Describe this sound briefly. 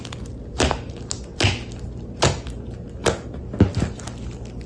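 Blue bead-studded slime worked by hand.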